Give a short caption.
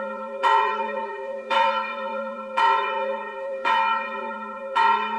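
Church bell 2, tuned to A-sharp (Ais1), swinging and ringing alone.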